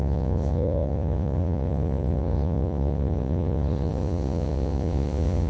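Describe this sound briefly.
Steady low outdoor rumble throughout.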